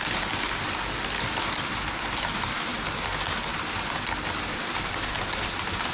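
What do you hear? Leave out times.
HO scale model trains running on KATO Unitrack across a truss bridge: a steady rush of small metal wheels on rail.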